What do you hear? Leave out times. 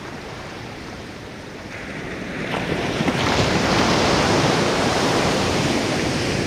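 Small sea waves breaking and washing up a sandy beach: a low steady wash.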